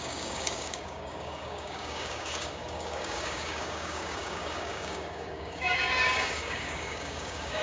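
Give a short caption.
Lionel O-gauge model trains running on the layout, with steady running noise from the wheels on the track.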